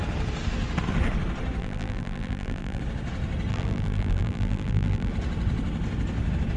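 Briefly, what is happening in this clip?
Wind buffeting an action camera's microphone on open water: a steady low rushing noise.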